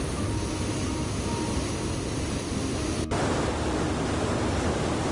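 Rapids and waterfall in high flow, swollen by rain: a loud, steady rush of white water, broken off abruptly about three seconds in and then carrying on.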